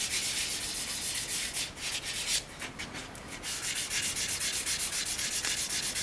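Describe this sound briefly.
A 320-grit sanding sponge rubbed back and forth over a cast-resin figure part, making a steady high scratchy hiss of quick short strokes.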